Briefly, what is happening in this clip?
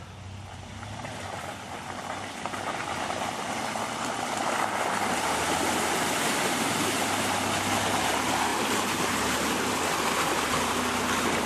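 Off-road 4x4 truck engine revving as it churns through a mud bog, with mud and water splashing and sloshing around the tyres.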